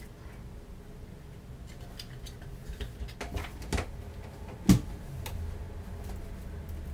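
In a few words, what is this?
plastic film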